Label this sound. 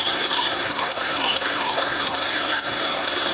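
vehicle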